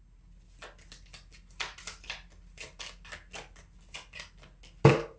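A deck of tarot cards being shuffled by hand: a quick run of short card clicks starting about half a second in, with one louder thump about four and a half seconds in.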